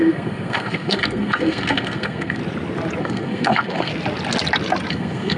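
Scattered wet taps, slaps and small splashes as live fish are picked from a wet cast net and dropped into a shallow aluminium plate with a little water. The taps come at irregular intervals, and the loudest come a little past the middle.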